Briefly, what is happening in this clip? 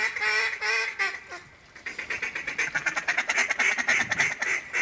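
Rapid duck quacking and chatter in long, fast runs, broken by a few short pauses.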